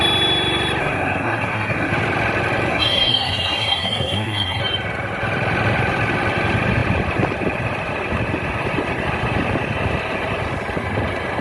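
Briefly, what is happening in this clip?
Street traffic heard from a moving two-wheeler: a steady low rumble of wind and road noise, with short high beeping vehicle horns sounding several times.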